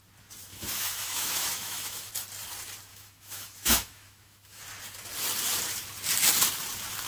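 Tissue-paper sewing pattern pieces and fabric rustling and crinkling as they are handled, with a single knock about three and a half seconds in.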